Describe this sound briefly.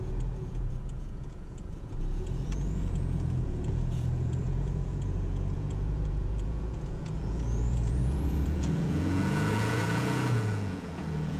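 Isuzu KB300's 3.0 turbo-diesel engine and stock exhaust, heard from beneath the pickup while driving.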